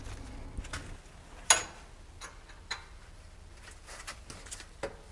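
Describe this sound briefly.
Irregular metallic clicks and clinks of a hand wrench on steel bolts at a road roller's drum side plate.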